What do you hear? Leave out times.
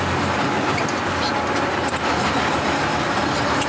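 Steady road noise and engine hum inside a moving vehicle on a narrow road, with a few faint clicks of rattling trim.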